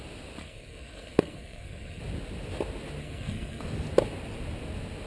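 Tennis racket strikes in a rally: four hits about a second and a half apart, loud near strikes alternating with fainter ones from the far end of the court, over a low steady hum.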